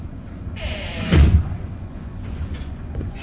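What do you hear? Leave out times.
Doors of a 103-series electric train sliding shut at a station stop.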